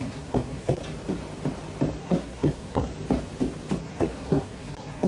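Dachshund gnawing on a chew, a run of faint chomps at about three a second.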